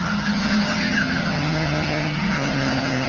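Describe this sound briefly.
Two cars, a VW Golf II GTI and a BMW E30 320i, accelerating hard together.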